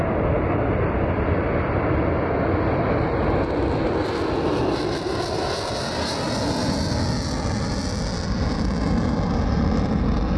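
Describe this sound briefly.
Fighter jet's engine at high power during a fast pass.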